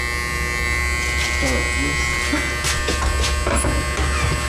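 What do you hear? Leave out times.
Electric hair clippers running with a steady buzz.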